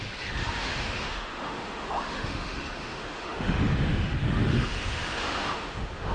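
Small waves breaking on a sandy beach, with wind buffeting the microphone and gusting harder about three and a half seconds in.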